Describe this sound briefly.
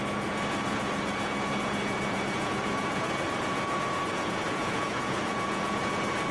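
Ship's engine-room machinery running steadily: a loud, even din with a constant high whine and a low hum.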